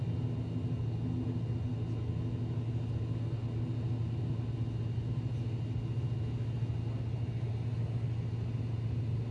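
Turboprop airliner's engines and propellers running, heard from inside the cabin as a loud, steady low drone with a constant hum of noise while the aircraft moves along the runway.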